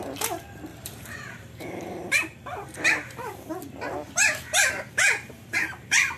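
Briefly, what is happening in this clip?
Young puppies play-fighting, giving a rapid string of short, high-pitched yaps and yelps.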